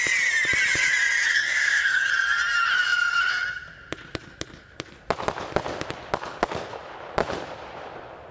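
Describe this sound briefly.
Oriental Collection 'Earcatcher' firework going off: a quick run of sharp bangs and crackles.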